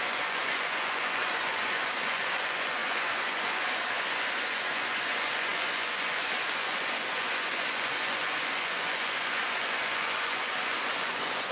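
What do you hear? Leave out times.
Handheld silver ice fountain firework burning with a steady hiss of spraying sparks.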